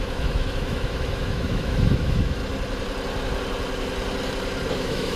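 A 2007 Lincoln MKZ's 3.5 L V6 idling steadily, with a cylinder misfiring: a power-balance test has just shown cylinder one dead. There are a couple of brief low knocks from the hood being released and lifted, near the start and about two seconds in.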